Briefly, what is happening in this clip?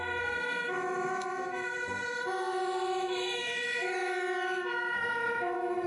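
Dutch fire engine's two-tone siren, alternating steadily between a high and a low note, with the vehicle on emergency response.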